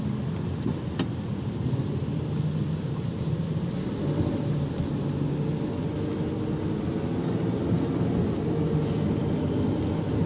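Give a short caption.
Steady low car engine and road rumble heard from inside the cabin of a car moving slowly in traffic, with a few faint clicks.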